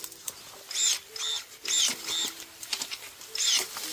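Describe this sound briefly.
Cordless electric pruning shears cutting shrub branches: about eight irregularly spaced snips, each with a quick motor whine, with twigs rustling between cuts.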